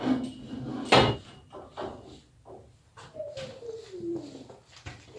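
Knocks and clatter as a fiberglass stepladder is moved and set in place, with one loud knock about a second in. Later, two long tones slide downward in pitch, one after the other.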